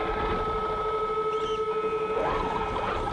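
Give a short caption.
Traxxas X-Maxx electric RC monster truck driving and plowing snow, heard from on board.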